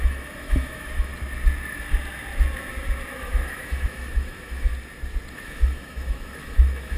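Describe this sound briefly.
Footsteps of the person wearing a helmet-mounted camera, heard as dull low thuds in a steady walking rhythm.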